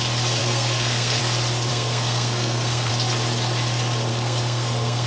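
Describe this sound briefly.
Sea scallops sizzling in butter in a hot sauté pan as they are lifted out with tongs, a steady hiss over a constant low hum.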